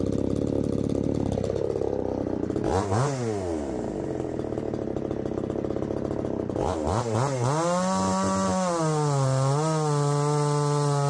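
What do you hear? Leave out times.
A Supmix chainsaw with a 61.5 cc big-bore kit cutting through a log at full throttle, engine speed sagging and recovering under load.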